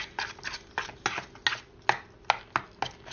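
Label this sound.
spoon stirring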